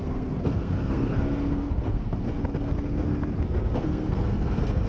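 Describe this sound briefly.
Race car engine of a Gentry Cobra under hard acceleration, its note climbing again and again as it pulls up through the gears.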